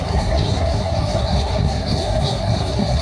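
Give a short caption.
Potter's wheel running steadily with a low rumble and a continuous high squeal from its drive.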